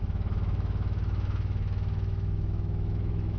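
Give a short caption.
Ford F-150's 5.0-litre V8 pulling under throttle, heard from inside the cab.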